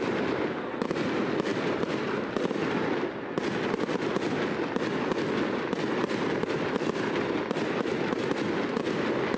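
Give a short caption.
Fireworks display going off in a dense, unbroken barrage.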